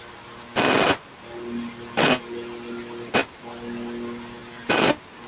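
Four short bursts of hiss with a faint hum between them: a video call's audio breaking up over a failing internet connection.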